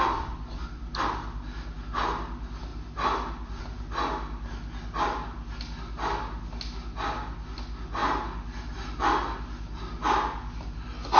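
A man breathing hard from exertion during a workout: short, forceful exhalations about once a second, with a louder one near the end.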